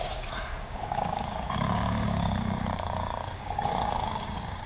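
Low, drawn-out ghostly moaning from the ghost-trio display's soundtrack, swelling and fading every second or two.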